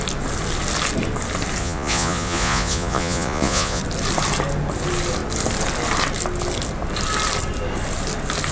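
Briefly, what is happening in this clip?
Hands kneading a damp mixture of chopped cabbage and gram flour in a steel bowl: faint, irregular squelching and rustling.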